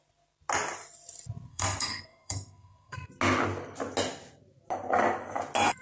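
Glass jars being set down and shifted on a kitchen countertop: a string of irregular clinks and knocks, some leaving a short ringing tone.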